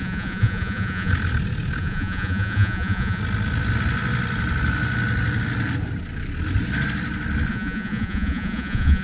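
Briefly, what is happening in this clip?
Land Rover Discovery engine running at low revs as the 4x4 crawls slowly up a rutted track, with a steady whine over the engine note. A few short knocks come from the vehicle over the bumps.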